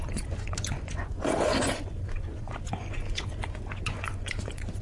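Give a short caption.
Close-miked mouth sounds of eating soft dal khichdi by hand: wet chewing, lip smacks and clicks at an uneven pace, with squelching as fingers mix the soft rice and lentils. A steady low hum sits underneath.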